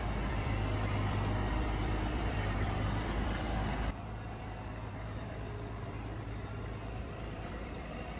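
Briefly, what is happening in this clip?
Massey Ferguson 860 combine's engine running steadily as the machine is backed out of its shed.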